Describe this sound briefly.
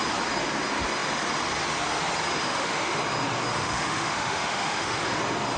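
Shark vacuum cleaner running steadily while being pushed over carpet, its motor giving a constant rushing sound with a faint high whine on top.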